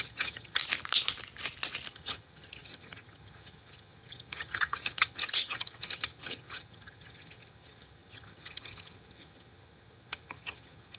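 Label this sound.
slime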